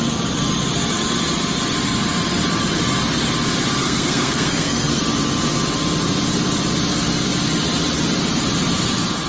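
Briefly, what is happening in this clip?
Hydraulic scrap steel wire baler running, its pump and motor giving a steady hum with a whine, shifting in load and dipping in level a few times as the rams open the discharge door and push the compressed steel-wire bale out.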